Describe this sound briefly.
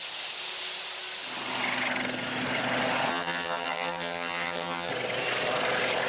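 Boeing 757 jet engines at taxi power, a steady hiss and whine.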